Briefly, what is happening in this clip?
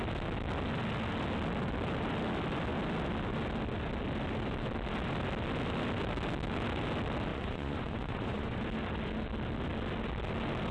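Motor and propeller of an FPV model airplane heard from its onboard camera in flight.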